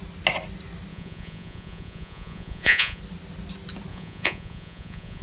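Side cutters snipping one coil off a small steel spring from an auger quick-connect button: a single sharp snap about two and a half seconds in, with a few lighter clicks of the jaws and spring before and after. The spring is being shortened so the stiff button presses more easily.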